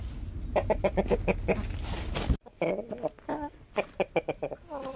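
Domestic chickens clucking: a string of short, quick clucks, with a low rumble underneath that cuts off abruptly about two and a half seconds in.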